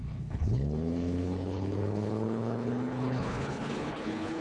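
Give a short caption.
Ford E-350 Econoline van's V10 engine idling.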